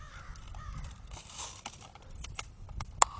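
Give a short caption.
Scattered sharp snaps of airsoft guns firing and BBs striking.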